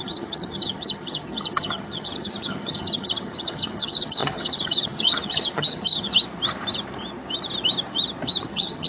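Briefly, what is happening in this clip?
Newly hatched chicken chicks peeping.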